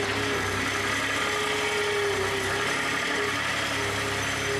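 Gehl skid-steer loader's engine running steadily, its note wavering slightly in pitch.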